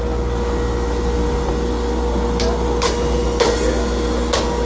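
Electric juicer's motor running with a steady whir while carrots are fed through it. Four sharp knocks come between about two and a half and four and a half seconds in, the third the loudest.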